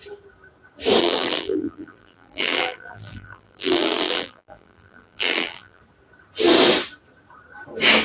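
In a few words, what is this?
breathing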